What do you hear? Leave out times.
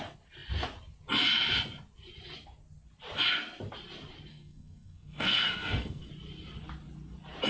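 A man breathing hard from exertion during reverse crunches.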